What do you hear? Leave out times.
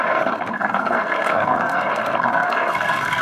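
Hand-turned stone quern grinding dried corn into flour.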